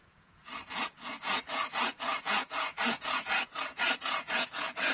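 Bow saw cutting through a dead log: quick, even back-and-forth rasping strokes, about four a second, starting just under a second in.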